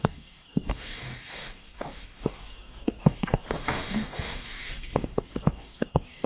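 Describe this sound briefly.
A stylus tapping and clicking on a tablet screen while writing.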